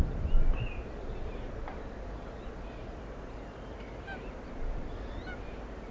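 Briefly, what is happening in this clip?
Wetland ambience by open water: faint scattered bird chirps over a low background hum, broken by several short low rumbles like wind gusts on the microphone.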